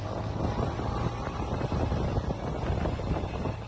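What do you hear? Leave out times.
Motorcycle engines revving up and easing off repeatedly, the pitch rising and falling as the riders accelerate and slow through tight turns between cones.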